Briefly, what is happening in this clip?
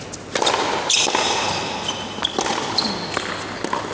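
A tennis rally on a hard court: racket strikes and ball bounces at an irregular pace, with sneaker squeaks.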